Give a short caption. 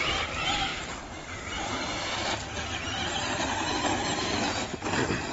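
Brushed electric motor of a Traxxas Stampede XL-5 RC truck whining as it drives, its pitch rising and falling repeatedly with the throttle.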